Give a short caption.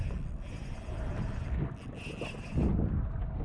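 Wind buffeting the microphone on an open boat at sea: a steady low rumble.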